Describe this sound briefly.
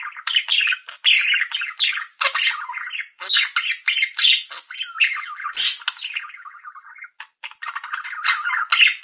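Budgerigar chattering: a rapid, busy warble of high chirps, short squawks and sharp clicks, broken by a few brief pauses.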